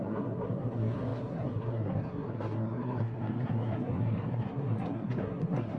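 Small open-sided joy train running along its track, heard from on board: a steady rumble of wheels on the rails with scattered clicks.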